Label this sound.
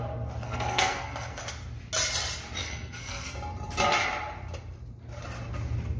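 metal clatter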